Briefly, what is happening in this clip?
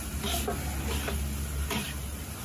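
Vegetables sizzling in a hot carbon steel wok while two metal wok spatulas stir and toss them, with irregular sharp clicks and scrapes of the spatulas against the wok.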